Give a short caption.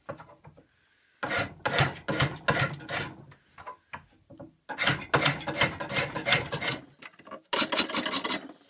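Flat spokeshave cutting a wooden chair spindle clamped in a shave horse.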